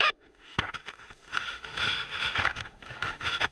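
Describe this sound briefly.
Underwater sound of a scuba diver's breathing.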